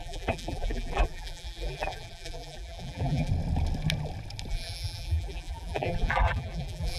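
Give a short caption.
Underwater sound picked up by a diver's camera.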